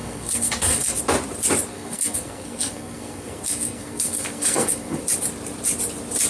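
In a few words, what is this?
handling noise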